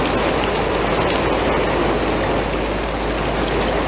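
Steady rain falling and splashing on wet pavement.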